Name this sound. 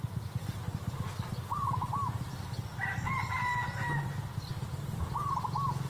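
rooster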